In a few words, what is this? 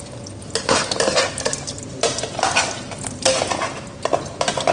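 pan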